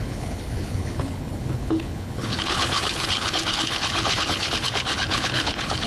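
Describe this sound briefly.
Sample tube of coarse aggregate being settled into the water-filled measuring tube and oscillated to release trapped air.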